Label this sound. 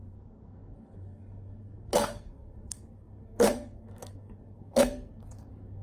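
slime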